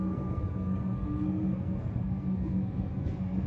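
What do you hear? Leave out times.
Comeng electric multiple unit, a Melbourne suburban train, rolling slowly past the platform. It gives a steady low electrical hum over a rumble.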